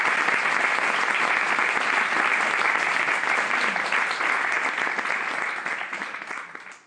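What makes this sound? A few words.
applause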